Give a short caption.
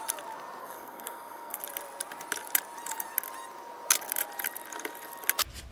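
Metal hand tools clinking and knocking irregularly against engine parts and pulleys.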